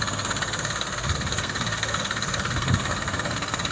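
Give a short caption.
New Holland 3230 tractor's diesel engine running as it hauls a trailer piled high with paddy straw.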